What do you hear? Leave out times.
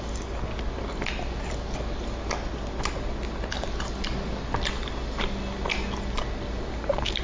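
A person biting and chewing milk-dipped square crackers close to the microphone.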